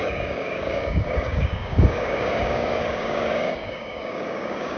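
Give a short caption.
Radio-controlled model wheel loader's motors whining, rising and falling in pitch as it drives and works its bucket in the dirt.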